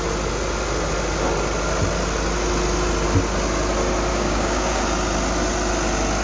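Diesel engine of a CASE single-drum road roller running steadily up close, with a short knock about three seconds in.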